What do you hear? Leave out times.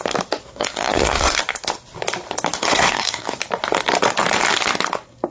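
A thin plastic water bottle being squeezed and crushed by hand over and over.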